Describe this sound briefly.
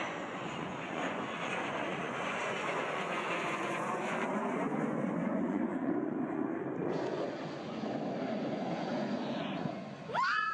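Four jet engines of the Boeing 747 Shuttle Carrier Aircraft flying low overhead.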